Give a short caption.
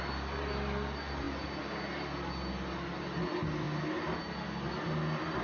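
Sanitaire SC679J commercial upright vacuum running steadily on carpet with a constant high whine over the motor's rush.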